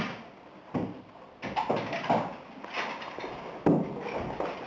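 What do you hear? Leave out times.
Scattered light taps and knocks.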